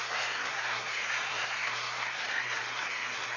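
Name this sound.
crowd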